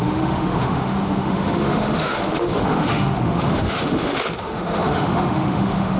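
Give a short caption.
UD Quester truck's diesel engine heard from inside the cab, pulling at low speed as the truck drives up onto a ferry's vehicle deck, its pitch rising and falling with the throttle.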